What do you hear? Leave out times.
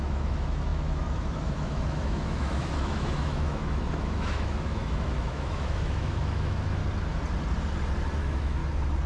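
Street traffic: a steady low engine rumble.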